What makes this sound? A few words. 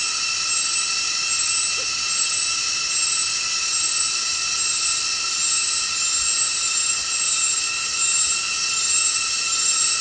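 insects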